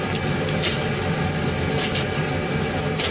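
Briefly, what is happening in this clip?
Cooking utensils and dishes clinking and clattering over a steady hiss of oil deep-frying.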